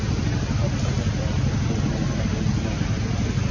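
Steady outdoor ambience: a continuous low rumble under a constant high-pitched insect drone.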